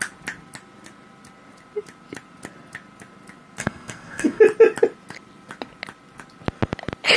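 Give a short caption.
A person laughing quietly in short bursts of rapid pulses.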